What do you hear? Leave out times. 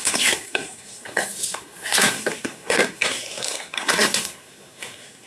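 Plastic clicks and rattles of hands handling an LED downlight and its cable.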